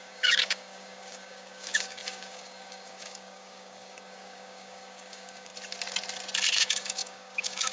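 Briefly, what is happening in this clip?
Metal engine parts clicking as the oil pump pickup tube and screen are fitted, with a couple of short clinks early on.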